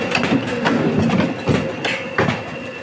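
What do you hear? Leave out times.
Industrial paper cutting machine running with a steady hum and whine.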